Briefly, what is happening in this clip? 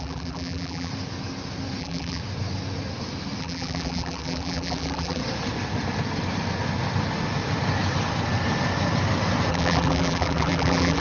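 Diesel locomotives leading a freight train approach and pass close by, the engine drone and rumble of wheels on rails growing steadily louder.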